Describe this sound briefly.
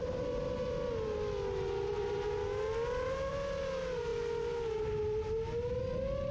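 A 7-inch FPV quadcopter's Emax Eco II 2806.5 brushless motors and HQ 7x3.5x3 three-blade props whine in flight, the pitch rising and falling with the throttle.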